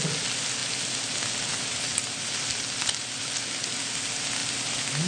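Beef sizzling on a hot ridged grill plate: a steady frying hiss with scattered small pops. A short voice sound comes just at the start and a brief rising one near the end.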